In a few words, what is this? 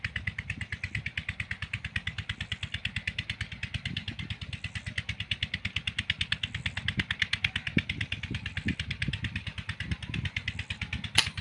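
engine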